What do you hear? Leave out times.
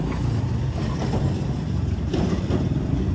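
Road traffic: motor vehicle engines running, a steady low rumble.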